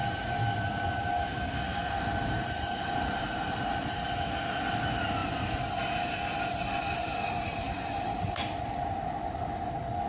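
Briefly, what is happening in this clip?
Electric swing gate operators whining steadily as the double chain link gate leaves swing shut.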